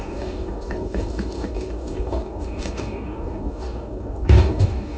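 Soy sauce pouring and dripping from a plastic bottle onto diced onions and raw pork, a faint patter of small drips. About four and a half seconds in, one sharp knock.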